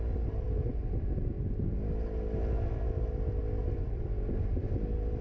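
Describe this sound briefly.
Side-by-side UTV engine running under way, its pitch rising and falling again and again as the throttle changes, over heavy wind buffeting on the microphone.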